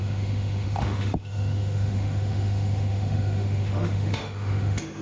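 Steady low hum with a couple of sharp metallic knocks about a second in and another brief clatter near the end.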